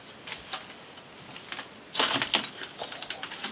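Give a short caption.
Footsteps and handling noise of people moving through a room: scattered small clicks and taps.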